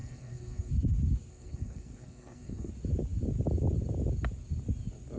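Small cardboard box being opened and its contents handled: a dull knock about a second in, then irregular rustling and scraping from about three seconds on, loudest near the end.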